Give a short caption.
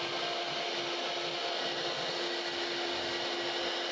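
CNC router spindle running steadily as its bit carves a relief pattern into a wooden bed panel: an even cutting hiss with a few held tones from the spindle.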